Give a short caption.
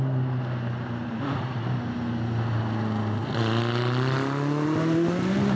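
Aston Martin Vantage GTE race car's 4.0-litre twin-turbo V8 accelerating hard.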